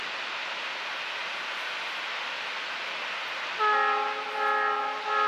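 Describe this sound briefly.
A steam locomotive whistle sounds three blasts, each a chord of several notes, over a steady rushing noise.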